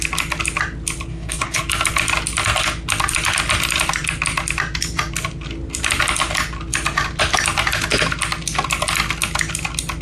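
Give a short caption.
Fast typing on a computer keyboard: quick runs of key clicks broken now and then by short pauses.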